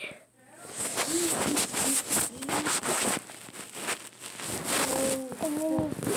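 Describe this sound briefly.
Close rustling and crackling handling noise.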